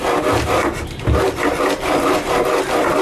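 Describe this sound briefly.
Hand saw cutting through a wooden board with quick, even back-and-forth strokes.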